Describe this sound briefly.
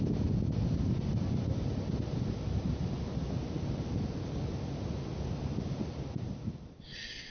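Wind on the camera microphone.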